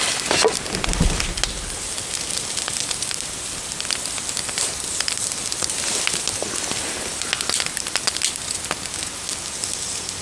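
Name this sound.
wood fire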